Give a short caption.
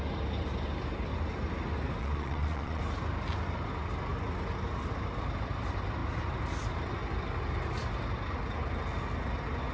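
Scania K440 coach's 13-litre six-cylinder diesel engine idling steadily, a low, even rumble.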